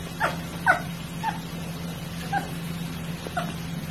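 Young goat kids giving faint, short bleats, about five in four seconds, each dropping in pitch; the one about a second in is the loudest. A low steady hum runs underneath.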